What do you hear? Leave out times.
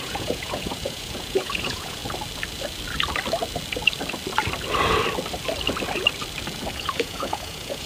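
Water lapping faintly against the hull of a small lug yawl sail-and-oar boat afloat.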